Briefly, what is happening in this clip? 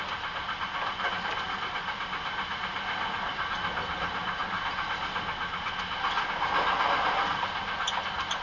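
Hankyu 9300 series electric train running along the line, heard from on board.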